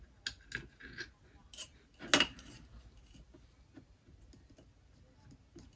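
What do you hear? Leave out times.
Light clicks and taps from handling a soldering iron and multimeter test leads on a workbench.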